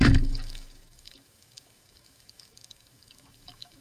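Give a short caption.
A Matador 76 band-powered speargun firing underwater.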